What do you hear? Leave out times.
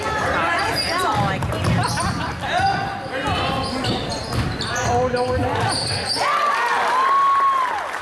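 A basketball bouncing on a hardwood gym floor during play, amid indistinct voices of players and spectators echoing in the gym.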